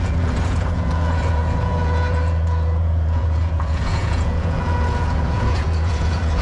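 Bobcat skid-steer loader's diesel engine running steadily, heard from inside the cab, with a thin whine over the low drone that swells slightly now and then.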